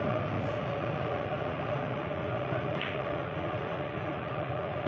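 A steady mechanical hum. About three seconds in comes a single sharp click of snooker balls striking.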